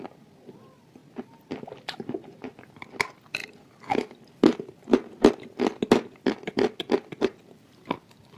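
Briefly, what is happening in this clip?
Close-miked chewing of a crumbly, crunchy food: a steady run of crisp crunches and mouth sounds, with a few brief lulls.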